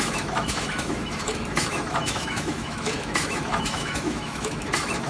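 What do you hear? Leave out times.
Fully automatic wire cutting, stripping and double-end terminal crimping machine running through its cycle: a steady mechanical hum with frequent sharp clacks from its cutting and crimping heads as it turns out finished wires.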